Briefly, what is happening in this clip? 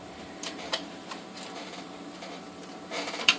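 Handling of small plastic spider containers and long tweezers: scattered, irregular clicks, taps and scuffs.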